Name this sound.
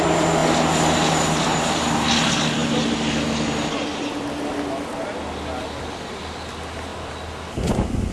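vehicle engine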